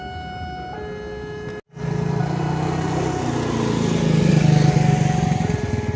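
Engine of a passing vehicle running, cutting out briefly about one and a half seconds in, then swelling to a peak about four and a half seconds in and easing off into a fast pulsing.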